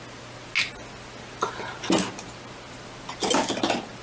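A few faint, scattered clicks and taps of metal jewelry pliers being picked up and handled, with a small cluster of clicks near the end.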